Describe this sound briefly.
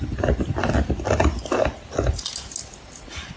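Blue heeler puppy gnawing a hard deer antler: irregular sharp clicks and scrapes of teeth on antler, mixed with stretches of low, muffled rubbing and thumping.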